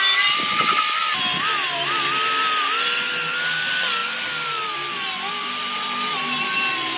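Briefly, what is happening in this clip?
Angle grinder with a wire cup brush running against rusty metal, scouring off the rust; its motor whine wavers in pitch as the brush is pressed and eased.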